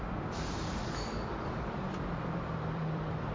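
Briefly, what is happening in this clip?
Boeing 787-9's GEnx turbofan engines passing overhead at a few thousand feet: a steady distant jet roar that swells slightly mid-way.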